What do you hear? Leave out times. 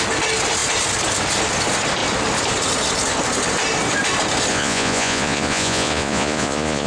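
Passenger cars of a train rolling past at close range, steel wheels clicking rhythmically over rail joints, with the train's trailing EMD GP38-2 diesel locomotive passing later on.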